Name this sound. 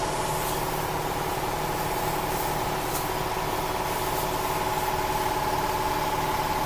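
spray gun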